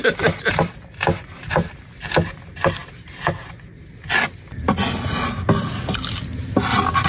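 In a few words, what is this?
liquid pouring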